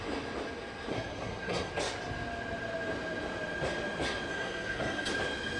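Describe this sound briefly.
Electric trains moving through the station tracks: wheels clicking over rail joints and points.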